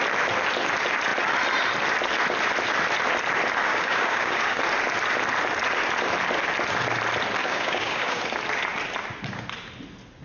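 Audience and choir applauding, a steady wash of clapping that dies away about nine and a half seconds in.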